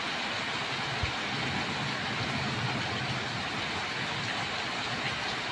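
Heavy thunderstorm rain pouring down steadily, with a single low thud a little over a second in.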